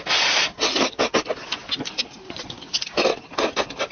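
Close-miked slurping of instant noodles in soup, with one long slurp near the start followed by wet chewing and several shorter slurps.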